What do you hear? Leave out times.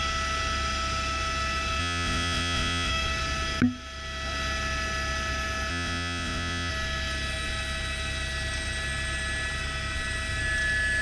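Helicopter in flight heard from inside the cabin: the turbine's steady whine over the low drone of the rotor.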